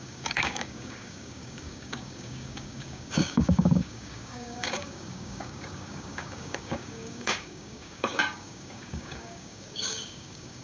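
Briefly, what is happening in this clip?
Scattered light clicks and knocks of a small plastic cup and craft supplies being handled and set down on a tabletop.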